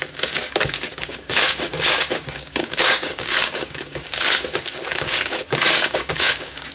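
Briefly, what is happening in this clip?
Thick slime being pressed and squeezed by hand, giving dense, irregular crackling pops and squelches as trapped air pockets burst.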